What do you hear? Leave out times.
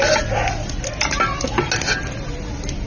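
Stainless-steel cookware clattering.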